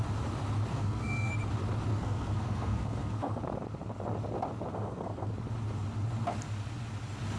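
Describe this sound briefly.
Cummins M11 six-cylinder turbo diesel of a dump truck running steadily with a deep drone while the dump bed's hydraulic hoist is worked.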